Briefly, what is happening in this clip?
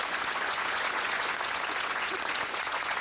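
Crowd applauding, dense steady clapping in response to a speech of thanks.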